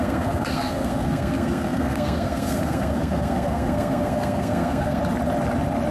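Squash and greens soup boiling hard in a wide metal wok over an outdoor burner: a steady low rushing and bubbling, with a couple of faint clicks.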